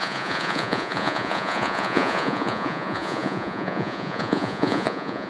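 Many fireworks and firecrackers going off at once: a dense, steady crackle of pops with a few louder bangs.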